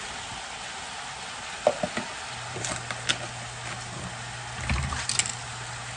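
Diced beef sizzling steadily in a hot cast-iron skillet, with a few sharp clicks and scrapes of utensils against the pan.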